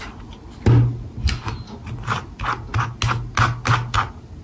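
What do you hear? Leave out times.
Scattered clicks and knocks of metal parts being handled.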